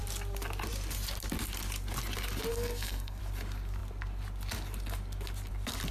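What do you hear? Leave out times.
Cardboard shipping box and its packing tape being cut and torn open with scissors: steady crinkling and tearing with scattered sharp snips and clicks.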